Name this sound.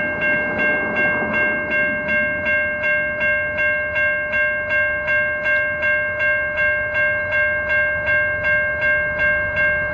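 crossing bell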